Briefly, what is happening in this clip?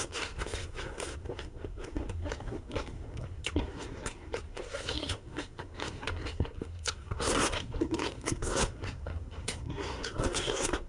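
A person chewing a mouthful of food close to the microphone.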